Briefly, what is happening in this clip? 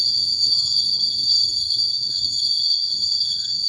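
Steady, high-pitched chorus of insects trilling in a tropical forest at dusk, slowly growing fainter.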